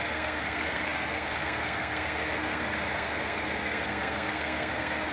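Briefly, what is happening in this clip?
A machine's engine running steadily on the building site, an even drone with a constant hum.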